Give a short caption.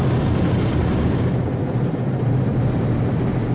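Automatic car wash machine running over the car, heard from inside the cabin: water spraying on the body and glass over the machine's rumble.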